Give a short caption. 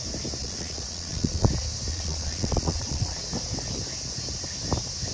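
Steady high-pitched chorus of summer insects, with irregular low thumps and rumbles of wind buffeting the microphone.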